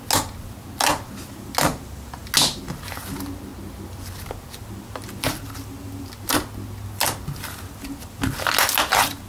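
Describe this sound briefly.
Thick, glossy bubblegum slime being poked and squeezed by fingers, giving sharp clicking pops as trapped air bursts.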